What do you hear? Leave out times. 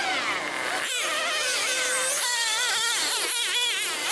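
Several 1/10-scale nitro RC sedans racing, their small two-stroke glow engines making high, overlapping whines that rise and fall in pitch as they speed up and slow for the corners.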